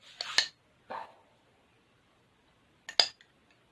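A few short handling sounds, then about three seconds in a sharp double clink of a utensil against a glass jar.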